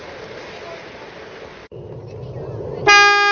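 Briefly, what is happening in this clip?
Miniature live-steam locomotive's whistle.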